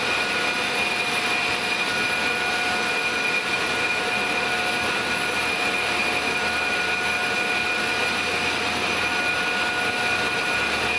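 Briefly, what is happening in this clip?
Aircraft jet turbine running steadily: a whine of several steady high tones over a broad rush.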